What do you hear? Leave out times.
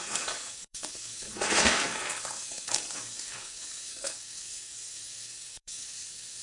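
Steady hiss of a webcam microphone.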